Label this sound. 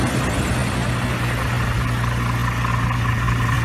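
airplane engine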